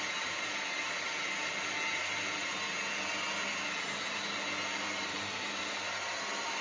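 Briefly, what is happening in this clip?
Electric car polisher running steadily, its foam polishing pad buffing wax off a painted metal cabinet door.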